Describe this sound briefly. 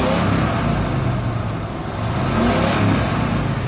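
A 1968 Chevrolet Impala's engine and exhaust being revved again and again.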